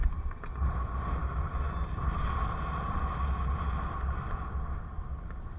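Wind rumbling on a helmet-mounted microphone while cycling, over steady street and traffic noise that swells in the middle and eases off toward the end.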